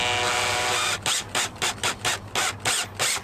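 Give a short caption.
Cordless drill driving a screw into a wooden trim ring.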